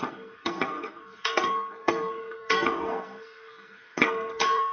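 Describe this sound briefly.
A metal slotted spoon knocking and scraping against a steel cooking pot while sliced onions are stirred in oil: about a dozen uneven clanks, each leaving the pot ringing with a clear tone.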